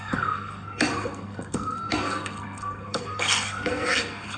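A metal spoon clinking against a bowl as chicken pieces are turned in a thick marinade, with three sharp clinks about a second apart.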